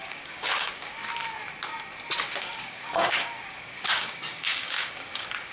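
Footsteps going down concrete stairs strewn with broken plaster and rubble: a run of irregular knocks and crunches, the loudest a little past two and a half seconds in.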